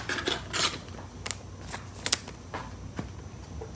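Trading cards being handled: faint rustles in the first second, then a few light clicks spaced out over the rest.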